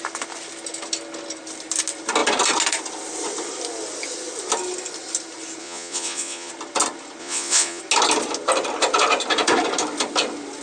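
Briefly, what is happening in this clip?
Scattered light clinks, taps and knocks of hand work on an aluminium bench frame, coming in short clusters, over a faint steady hum.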